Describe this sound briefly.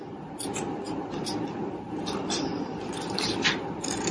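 Scissors cutting through paper in a series of short, irregular snips.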